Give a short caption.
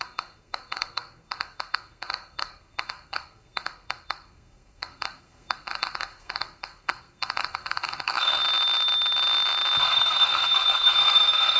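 SV500 Geiger counter's loudspeaker clicking irregularly, often in little clusters, at the background count from its SBT-10 probe.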